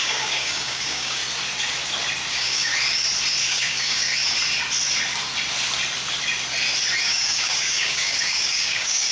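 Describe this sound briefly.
Water splashing and gushing as raw jellyfish are washed by hand in water-filled tubs and on a flooded floor, a steady wash of splashes with small knocks and slaps throughout.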